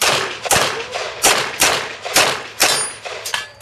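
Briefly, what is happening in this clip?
A handgun firing rapidly, more than a dozen shots mostly in quick pairs (double taps).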